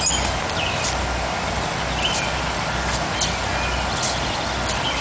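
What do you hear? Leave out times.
Outdoor ambience of birds chirping intermittently over a steady low rumble.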